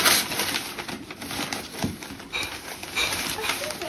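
Wrapping paper being torn and rustled as a present is unwrapped, with a loud rip at the start and softer crinkling after.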